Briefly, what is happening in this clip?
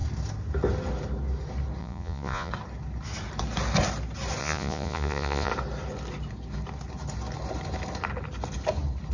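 Hamster scrabbling and picking at a painted wooden corner with its claws and teeth: fast, irregular little scratches and clicks.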